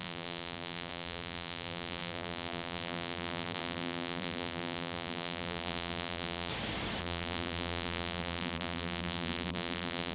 Soundscapes > Nature
wind in a sophora japonica, sounds of countryside
Un peu de vent enregistré à l 'ombre d'un sophora japonica. On entend quelques oiseaux, des chiens, le train qui passe, un peu d'activité humaine, des voitures. Bref, la campagne quoi ! ---------------------------------- A bit of wind recorded in the shade of a Sophora japonica. You can hear some birds, dogs, the passing train, a bit of human activity, cars. In short, the countryside!
bids, campagne, ete, nature, oiseaux, summer, vent, wind